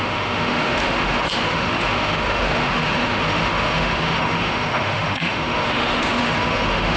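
A dishwasher running with a steady noise. A few sharp clicks of eating sit over it, the loudest a little before the end.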